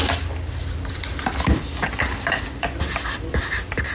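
Plastic Mini Brands capsule halves being handled, with light clicks and scrapes and one sharper click a little under halfway through, then a Sharpie marker scratching as it writes on the plastic near the end.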